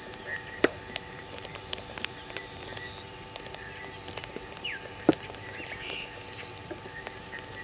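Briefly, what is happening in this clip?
Night chorus of insects and frogs: a steady, pulsing high-pitched insect trill throughout.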